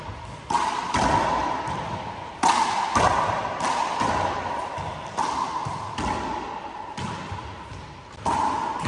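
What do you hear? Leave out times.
A handball rally: the small rubber ball slapped by hand and smacking off the front wall and hardwood floor, a string of sharp thuds at irregular intervals that echo in the walled court.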